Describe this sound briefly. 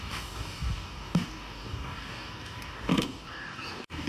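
Cooking pots and a bowl being handled: a few scattered knocks and clatters.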